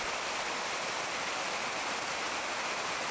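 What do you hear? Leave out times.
Swollen creek in flood, its fast muddy water rushing steadily over the bank and into the flooded field.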